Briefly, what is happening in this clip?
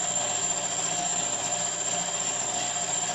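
Bench milling machine running, its face cutter flattening the top of a cast cylinder block as the work feeds slowly under the spindle.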